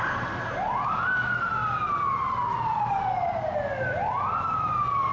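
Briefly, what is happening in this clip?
Emergency vehicle siren in a wail.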